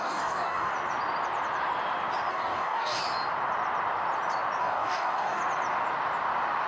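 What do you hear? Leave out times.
Small birds chirping with short, high calls at garden bird feeders, over a steady background hiss.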